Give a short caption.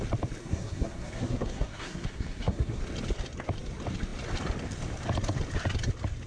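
Mountain bike ridden fast down a dirt singletrack: steady wind rushing over the camera's microphone, with the bike and tyres knocking and rattling over bumps in the trail.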